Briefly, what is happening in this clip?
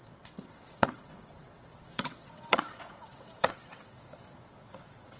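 Rattan swords striking shields and armour in SCA sword-and-shield sparring: about ten sharp cracks at uneven intervals.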